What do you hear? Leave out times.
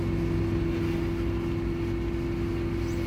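Rebuilt Edmiston hydraulic circular sawmill running steadily, its motor humming loudly while the large circular blade saws through a log on the carriage.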